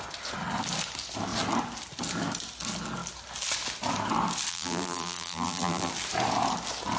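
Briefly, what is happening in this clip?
Great Danes growling in play during a tug-of-war over a toy.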